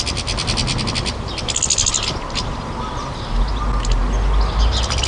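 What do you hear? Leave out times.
European goldfinches twittering and chirping, with a few short, louder fluttering bursts as birds fly in and out, over a low wind rumble.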